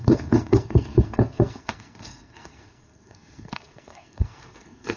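A quick run of about nine sharp knocks and crunches in under two seconds from a homemade cardboard-box vending machine, then faint rustling and a few clicks as a paper-wrapped prize is pushed out through its hole.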